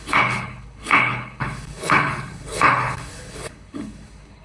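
Kitchen knife chopping carrot on a wooden cutting board: about six sharp chops, one every half-second to second, then a few lighter taps near the end.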